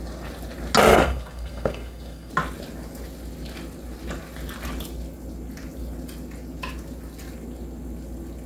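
Enamel Dutch oven lid clanking once, sharply, about a second in as it is taken off and set down. Then a wooden spoon stirs bow-tie pasta in the pot with a few soft clicks and scrapes.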